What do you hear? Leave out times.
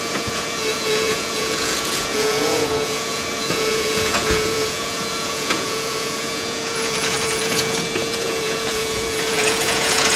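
Kobelco SK220LC hydraulic excavator on a demolition site, its engine holding a steady high-pitched drone over a continuous hiss of spraying water.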